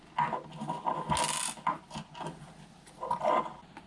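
Small clicks and a short rattling scrape from hands working small hardware, a screw and nut fitted into a plastic 3D-printed motor mount.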